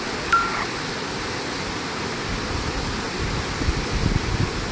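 Gega Waterfall falling about 55 metres down a cliff face: a steady rush of water. A short, high tone about half a second in rises above it.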